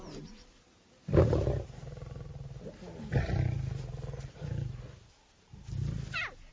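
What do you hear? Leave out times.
Lions growling and snarling in a squabble over food, as hungry cubs try to take a meal from a young male lion. The sound comes in several rough bursts.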